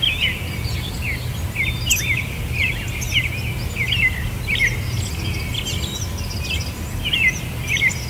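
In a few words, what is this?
birds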